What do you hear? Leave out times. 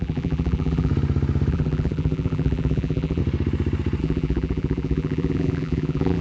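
KTM Duke 390's single-cylinder engine running with its muffler removed, open pipe, with sharp pops scattered through the idle.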